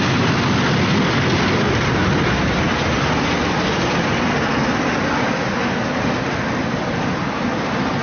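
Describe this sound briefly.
Kiddie caterpillar train ride running on its small steel-rail oval track: a steady rumble and rattle of the wheels on the rails.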